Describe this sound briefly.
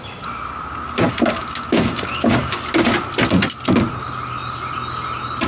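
Black pug snoring in its sleep.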